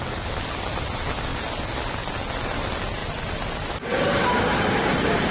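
Steady hiss of heavy monsoon rain. About three and a half seconds in it cuts off abruptly and gives way to a louder rush of rain and floodwater with faint voices.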